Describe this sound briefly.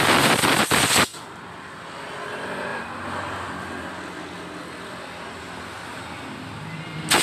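Compressed-air blow gun blasting air through the plastic parts of a motorcycle fuel pump assembly to clean them out, in two loud hissing bursts.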